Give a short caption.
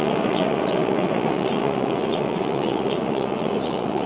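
Small birds chirping in many short, faint notes over a steady rushing background noise.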